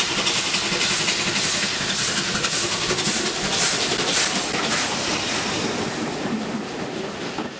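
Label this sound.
steam locomotive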